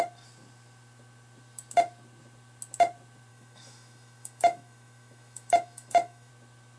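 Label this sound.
computer mouse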